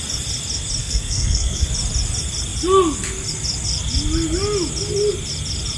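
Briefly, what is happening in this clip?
Steady, fast, high-pitched chirring of night insects.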